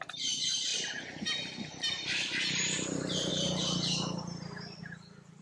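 Several bursts of high-pitched, squealing animal calls, each lasting about a second, with a few sharp clicks right at the start. A low steady hum runs underneath during the second half.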